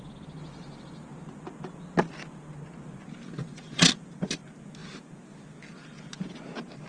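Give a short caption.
Scattered clicks, knocks and clunks of a new clutch disc and pressure plate being handled and set together.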